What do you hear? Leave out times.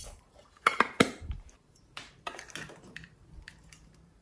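Small plastic cosmetic containers being handled: a string of separate clicks, taps and short crunchy scrapes with quiet gaps between them.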